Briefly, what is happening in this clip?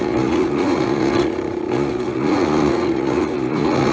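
Small electric motor of a modified toy washing machine driving its drum, which holds water and a single item.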